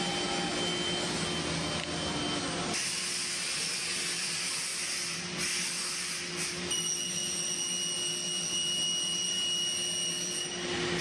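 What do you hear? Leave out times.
Thermwood five-axis CNC router running: a steady high-pitched spindle whine over a machine hum.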